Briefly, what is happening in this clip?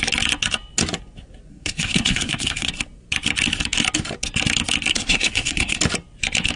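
Computer keyboard typing, a fast, dense stream of keystroke clicks broken by a few short pauses.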